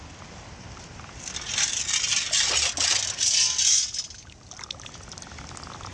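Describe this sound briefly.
Water pouring and sloshing out of a metal sand scoop as it is shaken and sifted in shallow water, in several rushes.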